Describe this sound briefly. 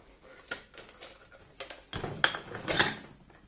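A screwdriver working screws out of the casing of an old Hoover Dustette 2614B handheld vacuum cleaner while the parts are handled and pulled apart: scattered clicks and clinks.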